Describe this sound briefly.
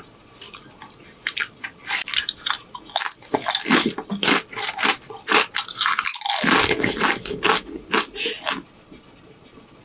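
Close-miked biting, crunching and chewing of crisp-fried birria tacos and tortilla chips.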